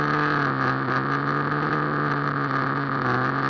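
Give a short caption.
Traxxas Nitro Rustler's small two-stroke nitro engine running.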